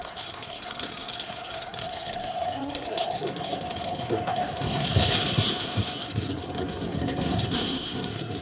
a small metal plate attached to a construction fence, rattling in the wind